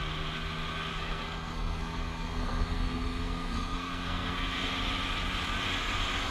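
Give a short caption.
Scooter engine running steadily at cruising speed.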